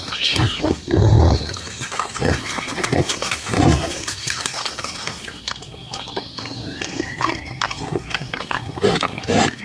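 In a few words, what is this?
wild boar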